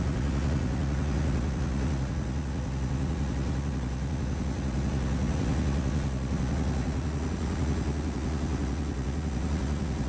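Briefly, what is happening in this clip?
Mill machinery running, a steady low hum with no change in pitch or rhythm.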